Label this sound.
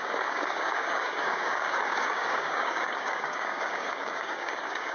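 applause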